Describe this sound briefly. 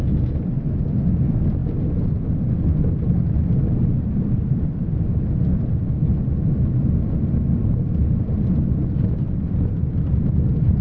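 Steady low rumble of a vehicle driving along a road, tyre and wind noise heard from inside it by the side window.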